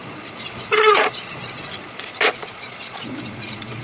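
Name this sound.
animal call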